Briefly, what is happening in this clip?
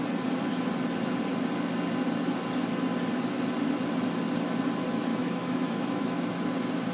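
Touch tank's water pump and circulating water running steadily: an even hum under a wash of moving water, unchanging throughout.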